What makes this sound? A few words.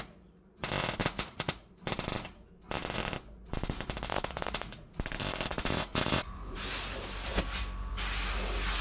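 welder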